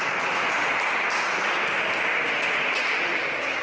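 Celluloid-plastic table tennis ball clicking sharply on the table and bats, a few separate hits about a second apart, over a loud, steady hiss of hall noise.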